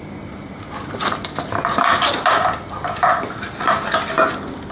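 Light knocks and clinks of glass and ceramic decorative pieces being handled and set down on a hard surface, several in a row.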